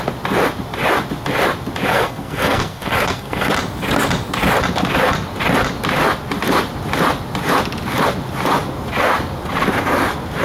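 Small handheld cheese-grater-style rasp plane scraping back and forth over motorcycle seat foam, shaving it down, in a steady rhythm of about two strokes a second.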